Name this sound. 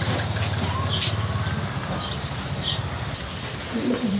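birds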